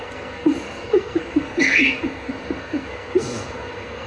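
Sulphur-crested cockatoo making a quick run of about nine short, low, falling chuckle-like notes, with two brief harsh high squawks, one in the middle and one near the end.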